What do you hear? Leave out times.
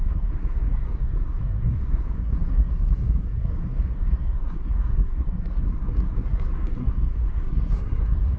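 Steady low rumble of road and engine noise inside a Suzuki car's cabin as it drives along.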